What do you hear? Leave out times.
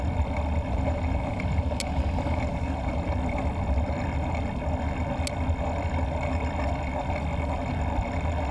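Riding noise from a bike-mounted camera on a moving mountain bike: wind buffeting the microphone over a steady low rumble of the ride.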